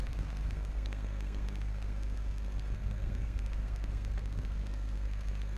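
Steady low rumble with a faint hiss: constant background noise with no speech.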